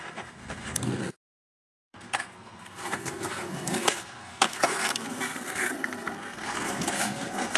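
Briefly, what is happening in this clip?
Skateboard wheels rolling on asphalt, with sharp clacks and knocks from the board hitting the ground.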